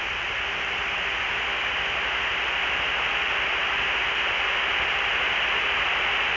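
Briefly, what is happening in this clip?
Steady radio-static hiss on a T-45 jet trainer's cockpit radio and intercom audio, holding an even level with no transmission on it.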